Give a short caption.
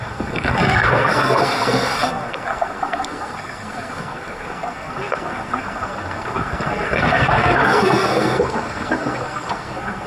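Scuba diver breathing through a regulator underwater.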